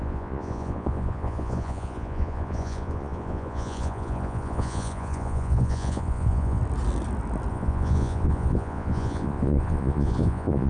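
Riding a Giant Liv Thrive hybrid bicycle along a paved path: steady rushing of wind and tyres, with a short soft hiss about once a second. Heavier gusts and low thumps come in the last few seconds.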